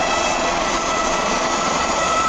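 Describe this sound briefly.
Eurocopter AS365 Dauphin air ambulance helicopter running on the ground with its main rotor turning. The turbines give a loud, steady high whine over a dense rushing noise.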